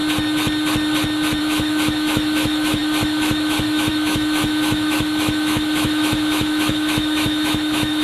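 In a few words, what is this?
vacuum cleaner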